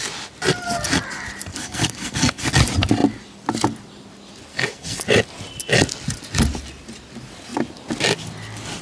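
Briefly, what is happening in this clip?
Knife cutting and peeling tender green jackfruit over a woven bamboo basket: a long run of irregular slicing, scraping and knocking strokes as the blade works through the rind and hits the basket.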